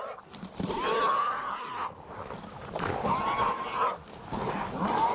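Three long, wavering animal cries about two seconds apart, heard over the rustling and knocks of dogs running through brush with the camera.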